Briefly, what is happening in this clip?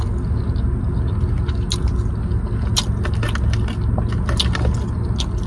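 Close-up chewing of food, with wet mouth clicks and smacks scattered throughout, over a steady low hum.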